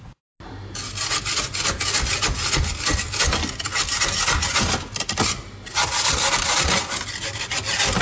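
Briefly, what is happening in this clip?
Plastic scraper scraping thick frost off the inside walls of a freezer: loud, continuous rasping broken by a few short pauses.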